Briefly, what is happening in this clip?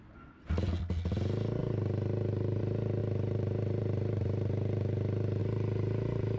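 MRF 140 RC-Z pit bike's single-cylinder four-stroke engine kick-started for the first time with the choke on.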